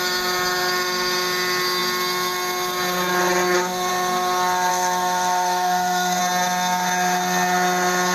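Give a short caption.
CNC router with a 500 W spindle and 3 mm end mill milling a coconut half shell: a steady machine whine with several held tones, shifting briefly a couple of times as the cutter changes direction.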